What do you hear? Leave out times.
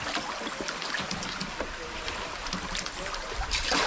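Water lapping and splashing around a bamboo raft moving along a river, with occasional sharp knocks.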